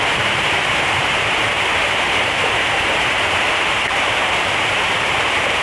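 Steady, even hiss of background noise with no speech, and one faint click about four seconds in.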